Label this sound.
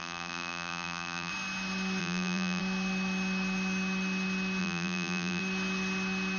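hydraulic pump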